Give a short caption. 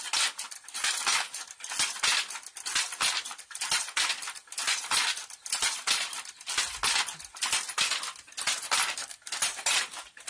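Wooden treadle hand loom weaving Troso cloth.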